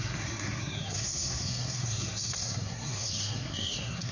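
Outdoor ambience: a steady low rumble with short, faint high-pitched chirps every second or so and a few light clicks.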